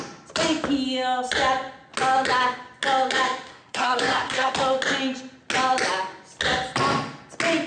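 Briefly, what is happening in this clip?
Metal taps on tap shoes striking a hard floor in a fast, continuous rhythm of the Buffalo time step: spanks, heels, steps, falling laps and shuffle-changes, each click ringing briefly.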